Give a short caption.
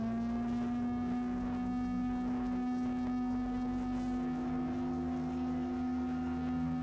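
Homemade air raid siren, a small 5 V DC motor spinning a deodorant-cap rotor, wailing loudly.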